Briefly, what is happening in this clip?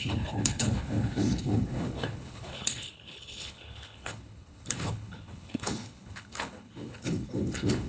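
Hand rubbing oil across a steel plate, with scattered light clicks and clinks of the metal plate and the wearer's bangles.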